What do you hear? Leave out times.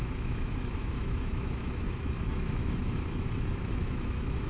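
Kawasaki Ninja 650's parallel-twin engine running steadily while the bike cruises at about 40 km/h, heard as an even low rumble with no change in revs.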